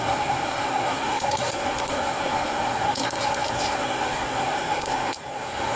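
Light clicks and ticks of a precision screwdriver and small metal parts against the plastic trigger box of a WE G39 gas-blowback airsoft rifle, in three short clusters, the sharpest click about five seconds in. A steady hiss and hum lie under them.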